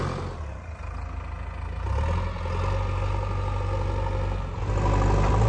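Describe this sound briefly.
Diesel engine of a JCB 3DX backhoe loader running under load as its front loader bucket lifts and pushes soil, the engine revving up and easing back several times as the bucket works.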